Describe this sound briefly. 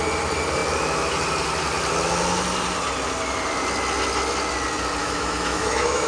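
Remote-controlled hydraulic model wheel loader running with a steady engine drone as it reverses, towing a stuck loader on a chain.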